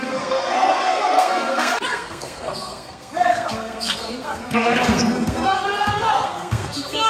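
Basketball bouncing on a concrete court during play, the thumps coming mostly in the second half, over shouting voices of players and onlookers.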